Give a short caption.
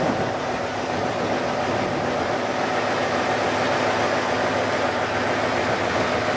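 Heavy diesel semi-truck engine idling close by: a loud, steady running noise with a low hum.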